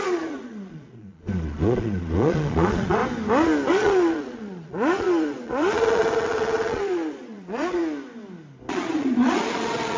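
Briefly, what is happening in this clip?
Kawasaki ZX-10R sportbike's inline-four engine revved again and again with quick throttle blips, about ten revs that each rise sharply and fall back.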